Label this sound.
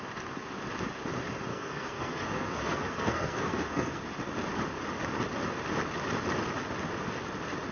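motorcycle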